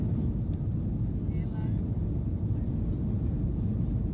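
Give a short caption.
Steady, loud rumble of jet engines and rushing air inside the cabin of a Ryanair Boeing 737 at takeoff power during takeoff and climb-out.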